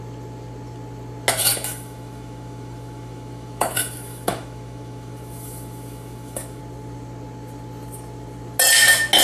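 Metal spoon scraping and clinking against a stainless steel mixing bowl while flour is spooned out: a few short scrapes, then two louder clatters near the end as the bowl is tipped over the mixer jar.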